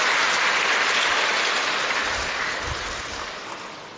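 Congregation applauding, the clapping fading gradually and almost dying out near the end.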